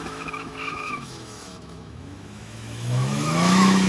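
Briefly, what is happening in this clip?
Pontiac Firebird's engine revving hard as the car launches with its rear tyres spinning and squealing.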